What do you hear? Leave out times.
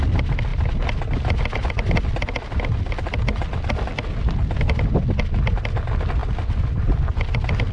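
Wind buffeting the microphone of a camera on a rider moving downhill, a constant low rumble, with a steady patter of small clicks and rattles from an electric unicycle's tyre running over loose gravel and rocks.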